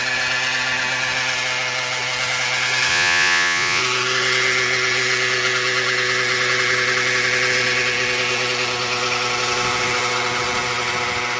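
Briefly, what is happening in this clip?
Small two-stroke gas engine of a Century 800-size RC helicopter running at a steady speed, with a wavering higher whine over it.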